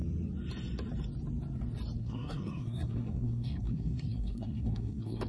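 A steady low hum, with a few faint clicks and rustles of small parts and wires being handled.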